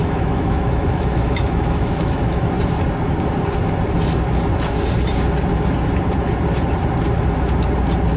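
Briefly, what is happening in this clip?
Car air conditioning running with a steady hum, heard inside the parked car's cabin. Now and then a faint click from eating.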